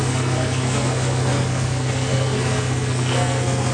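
Motorboat engine running steadily at towing speed, a constant low drone, with the rush of wind and water over it.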